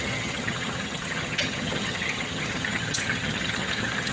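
Chicken and whole tomatoes frying in oil in a karahi, a steady sizzle, with two sharp clicks of a utensil on the pan about one and a half and three seconds in as the tomato skins are picked out.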